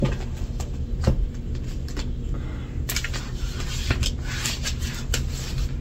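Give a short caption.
A deck of astrology oracle cards shuffled by hand.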